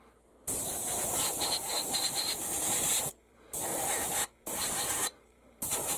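Airbrush spraying primer in four bursts of hissing air, the first and longest lasting nearly three seconds, with short pauses between.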